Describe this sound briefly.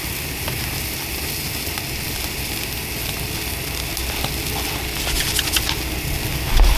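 Wild hog tenderloins sizzling on a steel grill grate over an open wood fire: a steady hiss with scattered crackles and pops.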